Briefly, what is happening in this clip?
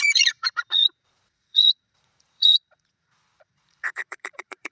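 Grey francolin calling.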